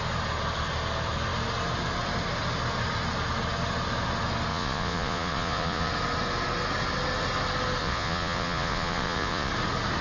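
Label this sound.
truck engine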